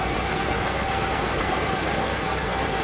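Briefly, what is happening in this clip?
Freshly rebuilt 1923 Ford Model T four-cylinder flathead engine idling on its first run after a full rebuild.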